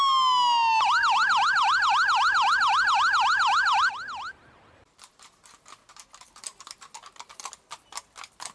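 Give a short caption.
Emergency-vehicle sirens.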